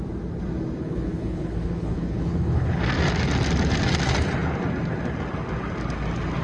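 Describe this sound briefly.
Automatic car wash heard from inside the car: a steady low rumble of the wash machinery with water spray and brushes working over the windshield.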